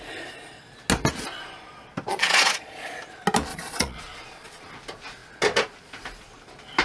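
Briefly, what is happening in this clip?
Kitchen knives and shears being set onto a magnetic knife strip, with a series of sharp metal clicks and clacks as they snap onto the magnet.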